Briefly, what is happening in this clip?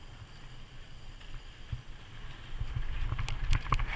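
Mountain bike riding down a dirt singletrack, heard from a camera mounted on the bike: a steady low rumble of tyres and wind on the microphone.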